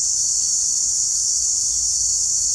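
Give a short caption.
Steady, high-pitched chorus of insects in the park's trees, over a low rumble.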